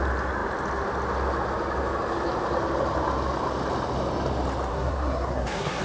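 An engine running steadily, a low even hum. The sound changes abruptly about five and a half seconds in.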